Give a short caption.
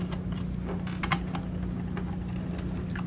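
Scattered light clicks and taps of metal and plastic as a laptop's 2.5-inch hard drive in its metal caddy is worked loose and slid out of its connector.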